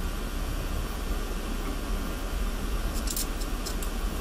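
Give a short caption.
Light, sparse clicks and rustling from a fabric strip and wire being pulled through a metal tube-making tool.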